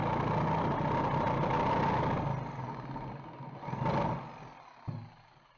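Electric power saw cutting through a plywood sheet, its motor running steadily with a high whine. The motor winds down about two seconds in, a short loud burst comes about three and a half seconds in, and a light knock follows near the end.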